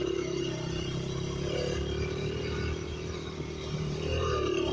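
Dirt bike engine running under way at a steady note, with a brief rise in revs and loudness about four and a half seconds in.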